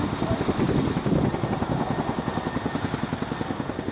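Helicopter rotor beating in a rapid, even rhythm, slowly getting quieter.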